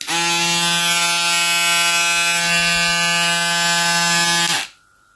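Stylecraft Rebel electric foil shaver switched on, its motor running with a steady even hum for about four and a half seconds, then switched off.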